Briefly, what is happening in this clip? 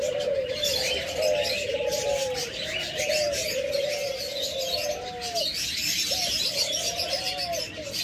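Many caged ringneck doves cooing over and over, their repeated arched coos overlapping without a break, with small cage birds chirping continuously in a higher register above them.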